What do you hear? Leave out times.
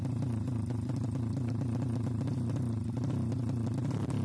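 Drag-tuned Yamaha Jupiter MX motorcycle engine, bored out to 325cc, running at a steady idle.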